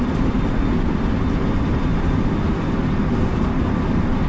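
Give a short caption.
Onboard running noise of a JR West 223 series 2000-subseries electric train motor car (Mitsubishi IGBT VVVF), travelling at a steady pace: a steady deep rumble of wheels on rail.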